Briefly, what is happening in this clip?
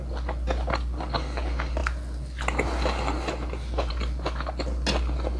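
A person chewing grilled steak kebab and vegetables close to a lapel microphone.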